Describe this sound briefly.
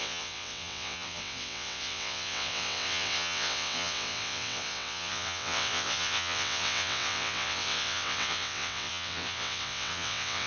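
Boiled garganelli pasta sizzling in a hot non-stick frying pan of meat sauce as it is stirred and tossed.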